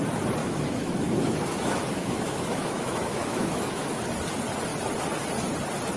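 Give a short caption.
Steady rain falling on the leaves of a forest canopy.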